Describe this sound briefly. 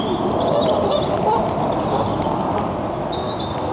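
Lakeside birds: a few short rising calls from waterfowl, about three of them, over high chirping from small birds, with a steady outdoor hiss underneath.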